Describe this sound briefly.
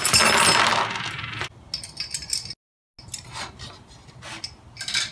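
A plastic bag of small metal antenna mounting hardware being torn open and emptied, with bolts, nuts and washers clinking out onto cardboard.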